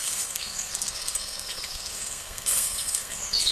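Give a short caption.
Small birds chirping and trilling in short high calls, with faint crisp clicks of a guinea pig chewing lettuce leaves.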